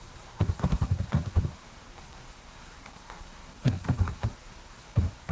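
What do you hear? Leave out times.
Typing on a computer keyboard.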